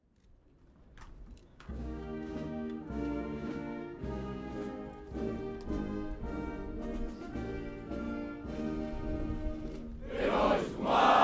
Parque Eduardo VII, Lisboa, Portugal - Portuguese National Anthem sung by military and civilians
Parque Eduardo VII, Lisbon's Park near downtown.
The Portuguese National Anthem sung by students from the military school, while on formation and the bystanders who were watching.
Recorded with Zoom H6n using the XY capsule with wind foam protection.